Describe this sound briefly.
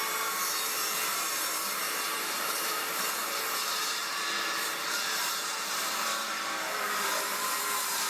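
KS-200 household multi-purpose woodworking machine cutting a wooden board fed through it by hand, a loud steady cutting noise over the motor's hum.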